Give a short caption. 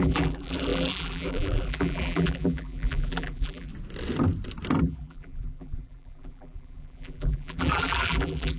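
Knocks and clatters against a metal canoe hull, with splashing water, as a small brook trout is landed in a landing net.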